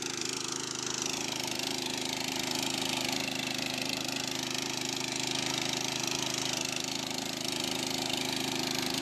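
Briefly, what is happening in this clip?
Tiger GT800 mini power tiller's 208 cc single-cylinder four-stroke OHV engine running steadily under load as the tiller plows a furrow through soil.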